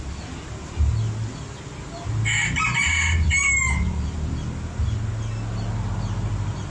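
A rooster crowing once, about two seconds in: one call of about a second and a half that breaks into several parts and falls in pitch at the end.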